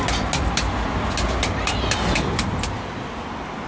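A quick run of sharp taps or clicks, about three or four a second, over a low rumble. The taps stop about two seconds in, leaving only the quieter rumble.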